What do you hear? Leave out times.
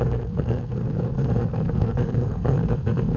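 Steady low rumble of wind and road vibration picked up by a camera mounted on a road bicycle as it climbs, with scattered faint ticks from the tyres and bike over the tarmac.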